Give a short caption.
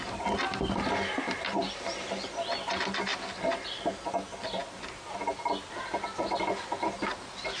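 Small irregular clicks and taps of a metal crocodile clip and wire being fiddled with in the fingers, as the stripped wire end is pushed at the clip's hole.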